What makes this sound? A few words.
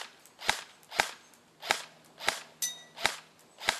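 airsoft gun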